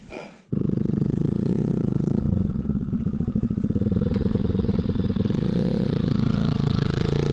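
Motorcycle engine that comes in suddenly about half a second in and then runs loud and steady, rising briefly in pitch twice as it is revved.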